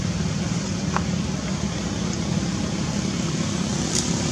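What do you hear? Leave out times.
Steady outdoor background noise: a low rumble with a hiss over it, swelling a little now and then, and a few faint ticks.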